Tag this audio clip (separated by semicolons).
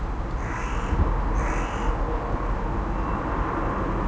england; platform; plane; train; station; bitterne; railway